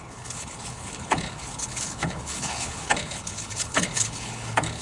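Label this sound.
brake caliper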